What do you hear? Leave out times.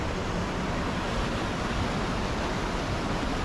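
A small stream and its little waterfall flowing over rocks: a steady, even hiss of running water.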